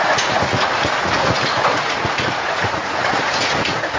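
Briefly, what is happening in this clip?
Hailstorm: hailstones and heavy rain falling together, a dense, steady hiss full of fine clicks from stones striking.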